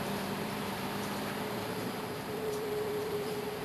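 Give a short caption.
Mercedes-Benz Citaro C2 city bus on the move, heard from inside.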